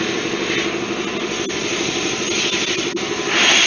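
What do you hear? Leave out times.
Airbrush hissing as air is blown through it.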